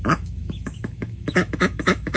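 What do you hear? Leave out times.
Ducklings peeping.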